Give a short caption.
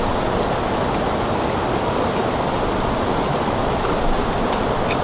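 Steady rush of flowing river water, with a few faint ticks on top.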